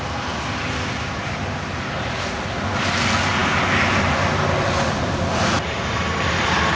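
Engine of heavy construction equipment running steadily, with a rushing noise that grows louder about two and a half seconds in and changes abruptly about five and a half seconds in.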